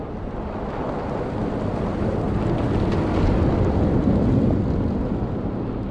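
Camouflaged BMW 7 Series prototype driving past over snow, a rushing engine-and-tyre noise that swells to a peak about three and a half seconds in and then fades away.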